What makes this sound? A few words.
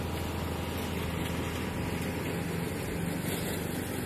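engine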